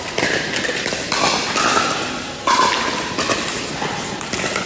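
Sharp pops of pickleball paddles striking plastic balls in a large indoor hall, several scattered hits a second or so apart, with faint voices in the background.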